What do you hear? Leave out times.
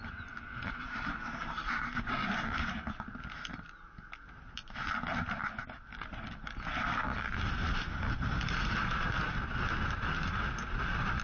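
Gusty outflow wind from a dry microburst buffeting the microphone.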